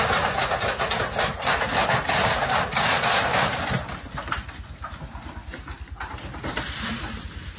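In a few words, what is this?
dog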